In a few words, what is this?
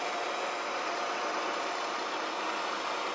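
milling machine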